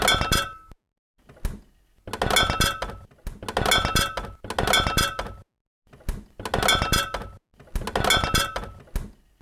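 Fridge door yanked open again and again, glass containers in its door shelves clinking and ringing with each swing. The clatters come about once a second.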